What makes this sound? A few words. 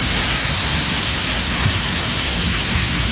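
rustling tabs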